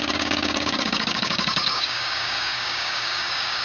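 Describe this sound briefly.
Homemade two-stroke engine running on compressed air, a steady fast running sound.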